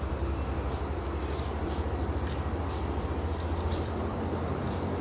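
Light clicks and rustles of a crochet hook working wool yarn, with a few sharper ticks near the middle, over a steady low hum.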